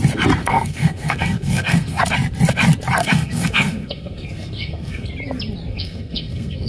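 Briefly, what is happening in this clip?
Stone roller of a sil-batta grinding stone scraping and knocking over mustard flowers on the stone slab: a quick run of gritty strokes that grows sparser.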